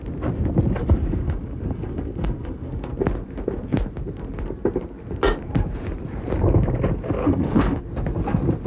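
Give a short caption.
Dry straw burning in a clay hearth, with irregular crackling and popping.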